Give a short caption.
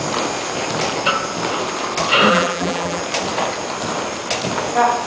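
A horse walking on the soft dirt footing of an indoor arena, its hoofbeats faint and scattered.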